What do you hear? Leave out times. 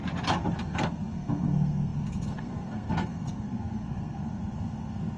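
Heavy diesel construction machinery running steadily.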